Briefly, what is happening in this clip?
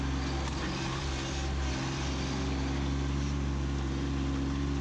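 Kubota B2601 compact tractor's three-cylinder diesel running steadily at working revs while the front loader digs at a stump.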